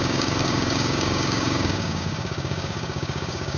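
Power tiller's small air-cooled single-cylinder petrol engine running just after a first-pull start on its new recoil starter rope. About one and a half seconds in it drops to a quieter idle with an even beat.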